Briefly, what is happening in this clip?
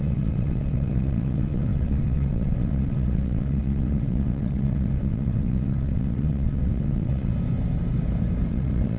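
A Douglas DC-3's radial piston engines running at low power, heard from inside the cabin as a steady, deep rumbling engine note.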